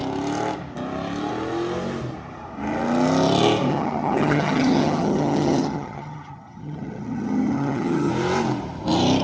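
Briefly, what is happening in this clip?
Pickup truck engines revving hard again and again, each rev rising in pitch, with tires screeching on the asphalt as the trucks spin donuts doing burnouts.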